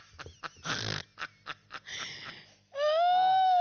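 A man laughing hard in quick, breathless pulses. About three seconds in comes a loud, high-pitched squeal of laughter lasting almost a second.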